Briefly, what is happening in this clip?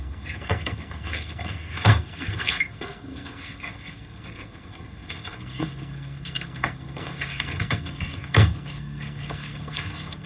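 Thin walnut kumiko pieces clicking and scraping as they are pressed by hand into a wooden lattice panel: scattered light taps.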